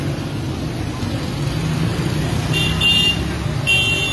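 Street traffic noise with a steady low engine hum, and two short high-pitched vehicle horn toots near the end, the second one longer.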